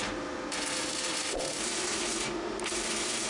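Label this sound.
sawmill carriage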